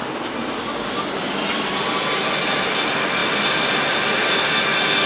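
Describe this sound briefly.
Several small cooling fans inside a drive-thru order display spinning up after power-on.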